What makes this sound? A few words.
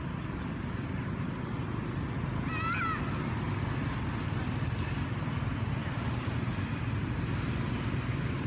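rumble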